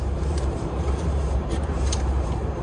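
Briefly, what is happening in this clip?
A few light clicks and knocks as the entry step's hinged lid is unlatched, lifted and set back, over a low steady rumble.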